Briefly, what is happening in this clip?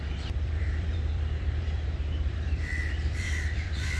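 Outdoor ambience.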